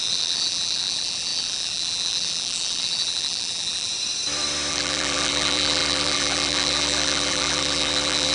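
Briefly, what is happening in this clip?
Insects buzzing steadily in a high, shimmering chorus.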